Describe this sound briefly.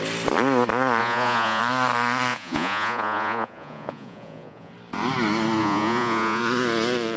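Honda CR500AF dirt bike's 500 cc two-stroke single-cylinder engine being ridden hard, its revs rising and falling again and again with the throttle.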